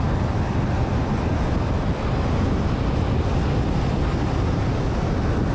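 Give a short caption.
Steady road noise from a car driving along a city road: tyre rumble and wind noise.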